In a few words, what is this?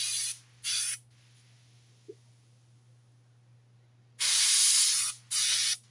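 airbrush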